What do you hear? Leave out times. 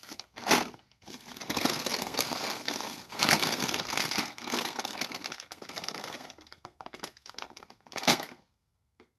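Plastic carrier bag and crisp packets rustling and crinkling as they are handled and pulled out of the bag, in bursts with a couple of short pauses.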